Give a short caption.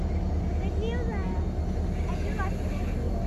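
Slow-moving Union Pacific train backing past: a steady low rumble of the diesel locomotive and the cars rolling on the rails.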